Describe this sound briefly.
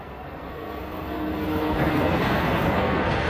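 Passenger train coming up the track and passing close by, its wheels clattering in a steady rhythm over the rail joints.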